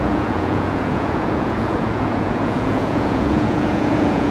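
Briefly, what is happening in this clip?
Seoul city bus engines and traffic.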